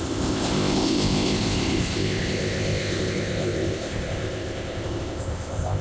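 A heavy vehicle's engine running loud, with a low hum and a broad noise over it. It swells about half a second in and then holds steady.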